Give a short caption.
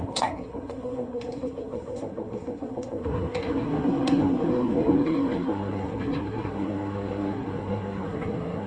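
LG front-loading washing machine running in the prewash of a 60 °C Staincare cycle: a steady mechanical hum with a higher whine.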